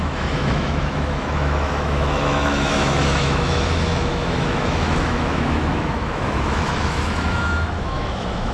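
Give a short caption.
Steady wind rumble on the microphone of a moving camera, over street traffic noise.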